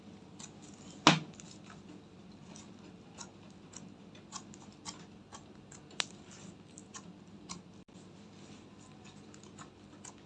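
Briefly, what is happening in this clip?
Hands squishing and stretching sticky slime mixed with clay and glitter eyeshadow, giving faint scattered sticky clicks and small pops.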